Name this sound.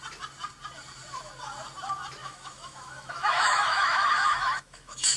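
laughter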